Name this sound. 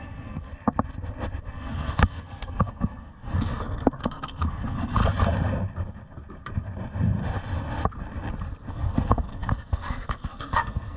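handling noise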